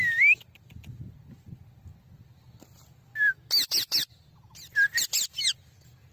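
Rose-ringed parakeets calling: a loud whistled call that dips and then rises in pitch at the start and again near the end, with bursts of short, sharp shrieks that drop steeply in pitch between about three and six seconds in.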